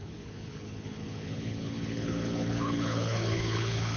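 A motor engine hums steadily and grows louder from about one and a half seconds in, rising a little in pitch near the end, as if a vehicle is coming closer.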